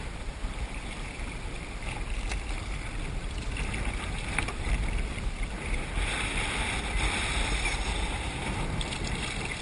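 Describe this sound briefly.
Water splashing and lapping around a kayak as it is paddled over choppy water, swelling with the paddle strokes.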